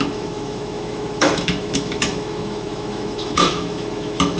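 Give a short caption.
Bob Long MVP pump paintball marker being worked after reassembly, the pump handle slid back and forth to test the action. It gives about ten irregular light metal clicks and clacks.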